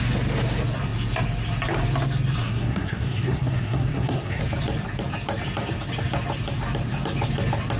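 A metal teaspoon stirring milk and vinegar in a small glass bowl, clinking lightly and quickly against the glass, several times a second, from about two and a half seconds in. A couple of louder knocks come before it.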